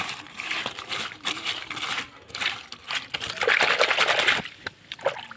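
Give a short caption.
Hands rummaging through wet leaf litter in shallow water: irregular rustling, crackling and small splashes.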